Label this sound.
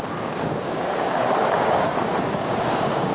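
ocean waves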